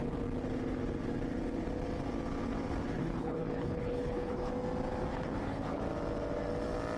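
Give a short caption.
Aprilia RS660's parallel-twin engine running at a steady highway cruise, its pitch drifting gently up and down, with heavy wind noise on the microphone.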